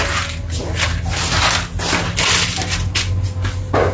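Plastic packaging being handled: short, irregular rustles and crinkles over a faint steady low hum, with one louder knock near the end.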